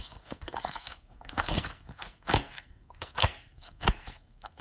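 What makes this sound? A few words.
slime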